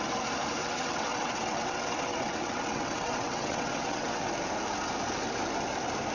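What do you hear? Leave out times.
Farm tractor engine running steadily under load, driving a rotary water-channel digger that churns through paddy mud and water.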